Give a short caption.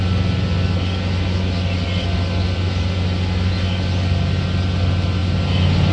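A motor running steadily at constant speed, a loud low hum with a faint higher whine over it.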